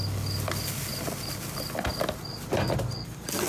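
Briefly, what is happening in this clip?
Granulated cane sugar poured from a paper bag into a pitcher of water: a swelling hiss of pouring sugar, with rustles and clicks of the bag being handled. A cricket chirps steadily in the background.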